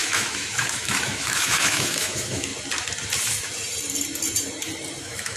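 Dry spaghetti being pushed into a metal pot of boiling water: a hiss and bubbling with light crackles from the strands, growing quieter over the last couple of seconds.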